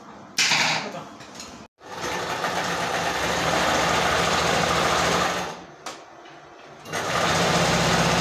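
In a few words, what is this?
sewing machine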